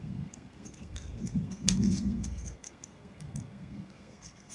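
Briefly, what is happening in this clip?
Origami paper being folded and creased by hand: faint crinkling and scattered crackling ticks of the paper.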